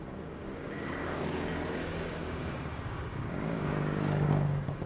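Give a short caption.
Street traffic: motor vehicles driving past one after another over a steady street background.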